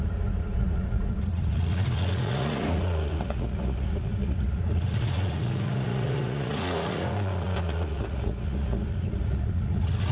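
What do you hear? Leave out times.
Ford 302 (5.0 L) V8 exhaust running through an open QTP electric exhaust cutout that dumps under the cab.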